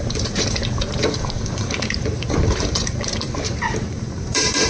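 Spoon stirring and scraping chicken and masala in a cooking pan while it fries, with scattered light clicks, then a quick run of sharp clinks near the end.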